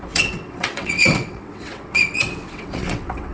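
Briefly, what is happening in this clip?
Scattered clicks and knocks of a motherboard and its metal parts against a steel computer case as the board is fitted back into the chassis.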